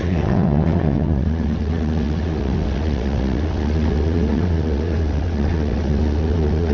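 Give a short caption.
Tractor-drawn slurry injector at work.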